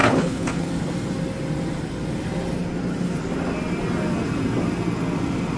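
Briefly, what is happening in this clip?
Kobelco SK125SR-3 hydraulic excavator working: the diesel engine runs steadily under hydraulic load as the boom and bucket are worked and the upper structure swings. A few sharp knocks break in.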